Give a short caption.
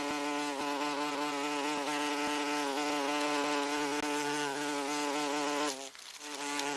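A wasp buzzing with a steady, even hum.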